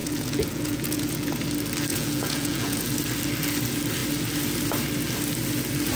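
Fried rice with diced sausage sizzling in a hot nonstick skillet as it is stirred with a wooden spoon, with a few light knocks of the spoon against the pan. A steady low hum runs underneath.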